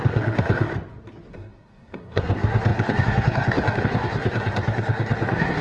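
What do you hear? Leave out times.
Sewing machine stitching at a steady fast pace, top stitching along a collar edge.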